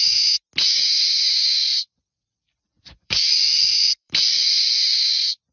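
Meerkat hissing: two pairs of harsh, breathy hisses, each hiss about a second long, the second pair coming a second or so after the first.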